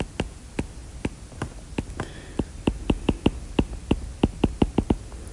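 Stylus tip tapping on a tablet screen while handwriting: a faint, irregular series of light ticks, several a second.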